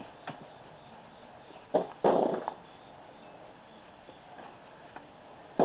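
Hands raking through loose, damp soil in a container while searching for potatoes. Several knocks stand out: two small ones at the start, the loudest about two seconds in, and another near the end.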